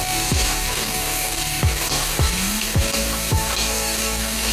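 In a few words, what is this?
frying food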